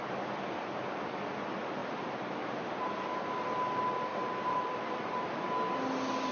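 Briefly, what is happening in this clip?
Nuremberg U-Bahn G1 train standing at an underground platform with its doors open, giving a steady rushing hum.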